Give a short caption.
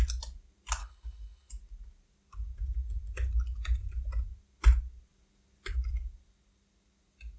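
Typing on a computer keyboard: an irregular run of key clicks with dull low thuds.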